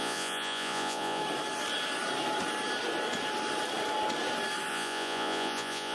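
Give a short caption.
Proscenic cordless stick vacuum running with a steady high motor whine, its motorised brush head pushed back and forth over a shag rug and onto a laminate floor.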